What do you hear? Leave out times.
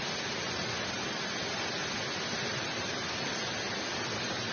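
Heavy rain and a waterfall blending into one steady, even hiss of falling water.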